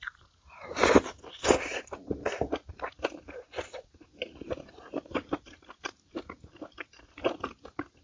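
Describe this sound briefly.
A person chewing and crunching food close to the microphone, as in a mukbang: a steady run of small wet mouth clicks.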